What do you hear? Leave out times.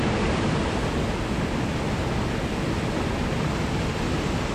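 Waterfall rushing in a steady, even roar of falling water.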